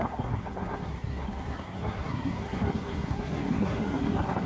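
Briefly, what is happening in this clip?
Wind rushing over a phone microphone on a moving Yamaha scooter, over the scooter's engine and the noise of surrounding traffic.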